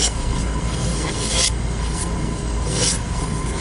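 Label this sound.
stylus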